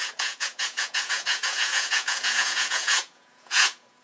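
Hand sanding of a wooden model-airplane elevator's hinge area with a small sanding block: quick back-and-forth strokes, about six a second for some three seconds, then two single strokes near the end.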